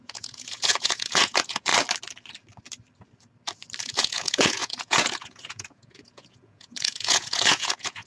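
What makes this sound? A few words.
foil wrapper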